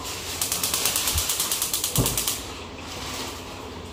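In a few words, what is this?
stove igniter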